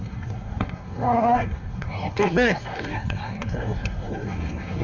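Raised voices calling out at a youth baseball game, with two loud high-pitched shouts about one and a half and two and a half seconds in. A single sharp crack comes a little over half a second in, before the shouts.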